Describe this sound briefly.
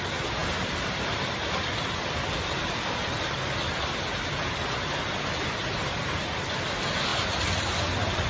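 Heavy rain falling steadily on corrugated metal roofs, an even hiss.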